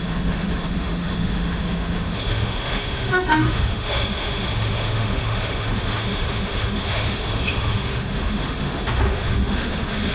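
Diesel train engine running, its note changing about two and a half seconds in as the train moves off from the platform, with a steady high whine for several seconds and a short toot about three and a half seconds in.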